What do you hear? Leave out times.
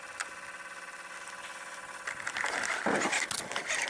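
Baitcasting reel being cranked on a retrieve, with sharp clicks of reel and rod handling.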